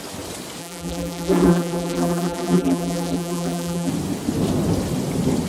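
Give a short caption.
Steady pouring rain with thunder.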